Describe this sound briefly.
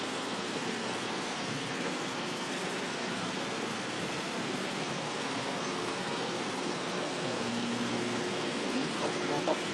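Train running noise heard along the side of a moving Taiwan Railway train, a steady hum that fades slowly.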